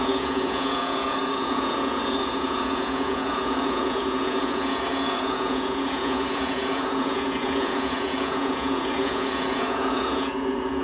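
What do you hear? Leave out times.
Diamond grinding wheel running with a steady hum while a 55-degree thread-cutting lathe tool is ground against it, giving a rasping hiss of grinding.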